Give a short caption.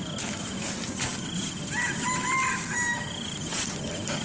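An insect chirping steadily.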